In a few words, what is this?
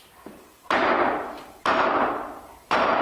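maul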